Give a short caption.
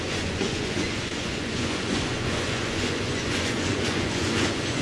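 HO scale model freight train rolling past, its cars' wheels clicking steadily over the rail joints with a continuous rumble.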